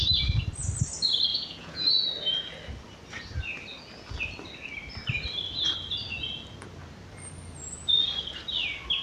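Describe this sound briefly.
Several woodland songbirds singing, one chirping and warbling phrase after another with short gaps between. Occasional soft, low thuds sound beneath them.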